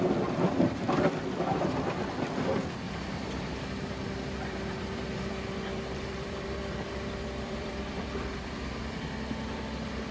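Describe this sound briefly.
Wheel loader's diesel engine running steadily while its dozer blade pushes gravel.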